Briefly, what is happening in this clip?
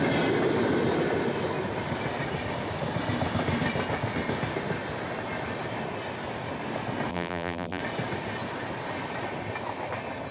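An express train's passenger coaches passing close at speed: a continuous rush with wheels clattering over the rail joints.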